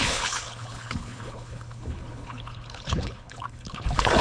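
Splash of a released cod dropping back into the sea, fading in the first half second. Then water sloshing and lapping at the boat's side over a steady low hum, with another burst of splashing near the end as a hand goes into the water by the hull.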